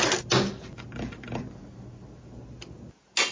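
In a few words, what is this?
plastic parts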